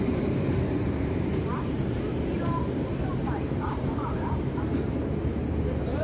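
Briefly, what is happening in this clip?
Busy railway station platform: a steady, loud low rumble and hum of trains and the station.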